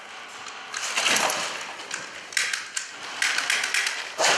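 Scattered sharp clicks and snaps of an airsoft firefight in a bare concrete building, BBs flying as the shooting comes in. The clicks thicken in the second half, with the loudest crack near the end.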